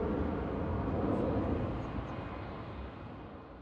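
Jet aircraft climbing away after take-off, its engines a steady rumble that fades away over the last two seconds.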